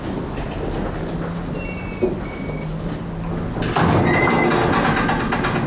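A door bangs shut about four seconds in, the loudest sound here, followed by a rattling tail that dies away over a couple of seconds; before it, only a faint room hush with a few light taps.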